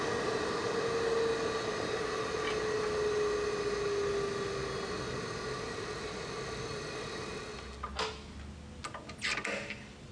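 Mechammer MarkII planishing hammer coasting down after the hammering stops: a steady hum that slides slowly lower in pitch and fades out over about eight seconds. A few sharp knocks come near the end as the panel and dies are handled.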